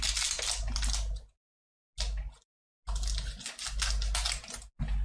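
Foil wrapper of a Pokémon booster pack crinkling and crackling as it is pulled and torn open by hand, in several bursts broken by short silent gaps. The pack is stuck and resists opening.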